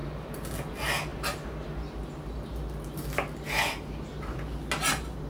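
Chef's knife cutting a red bell pepper on a cutting board: about seven separate cuts, each a short knock and scrape of the blade through the flesh onto the board, over a steady low hum.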